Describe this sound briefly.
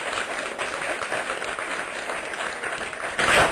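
Audience applauding.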